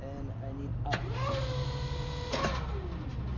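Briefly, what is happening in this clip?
Car-hauler trailer's hydraulic system whining as the control-valve levers are worked to lower a deck.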